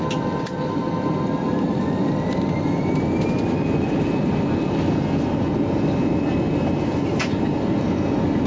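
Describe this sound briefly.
Airbus A320-214 cabin noise at the over-wing window: the CFM56 jet engines run steadily with a rumble and a whine.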